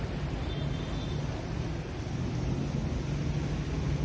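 A truck's engine running low and steady as it drives through floodwater, under a continuous rushing wash of noise.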